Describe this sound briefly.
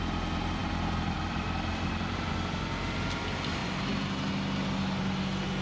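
John Deere 4052R compact tractor's diesel engine running steadily under load while driving a front-PTO Pronovost PXPL-80 snowblower, with faint whining tones that wander in pitch above the low engine hum.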